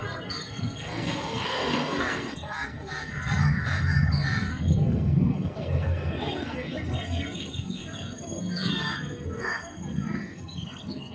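Crows cawing on and off, with a low rumble strongest around the middle.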